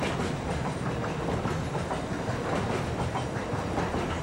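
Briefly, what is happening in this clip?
Double-deck car-transport wagons of a passing train rolling by at speed, wheels clattering over the rail joints in a steady rumble.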